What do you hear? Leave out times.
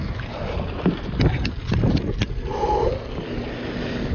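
Wind rumbling on the microphone with handling noise from a heavy conventional fishing reel and rod being worked during a tuna fight.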